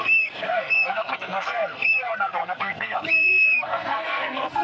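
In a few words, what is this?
whistle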